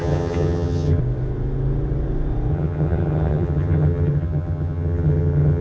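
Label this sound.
car engine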